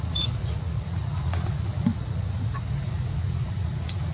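Steady high-pitched drone of insects, over a low steady rumble, with a couple of brief high chirps just after the start.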